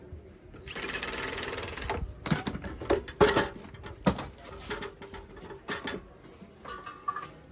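Cordless drill-driver running in two short bursts on the screws of a steel two-burner gas stove, followed by a series of sharp metal knocks and clanks as the stove's steel top panel is lifted, turned and set down, the loudest one about three seconds in.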